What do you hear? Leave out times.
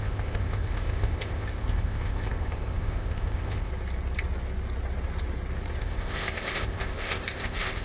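Steady low hum of a car heard from inside its cabin.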